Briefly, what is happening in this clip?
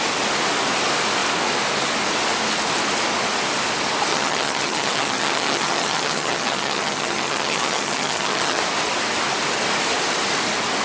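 Whitewater rapids and a small waterfall rushing steadily: an even, unbroken noise of churning river water.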